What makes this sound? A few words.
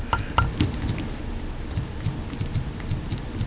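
touchscreen typing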